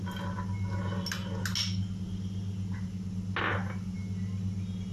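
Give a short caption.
Utensils and a steel plate clinking and scraping against a pot as chopped vegetables are tipped into salted water for blanching.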